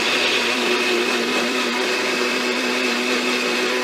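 Personal bullet-style blender motor running with a steady whine, pureeing blanched spinach, ginger, garlic, green chili and water into a fine paste.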